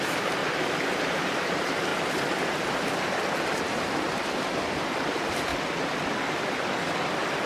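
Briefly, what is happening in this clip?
Steady rush of running water, even and unbroken.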